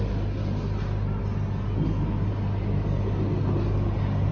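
A steady low mechanical hum under a background of noise, unchanging throughout.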